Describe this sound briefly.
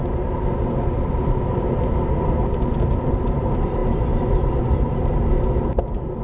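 Wind rushing over an action camera mounted on a moving road bike, a loud, steady rumble with a constant hum running underneath.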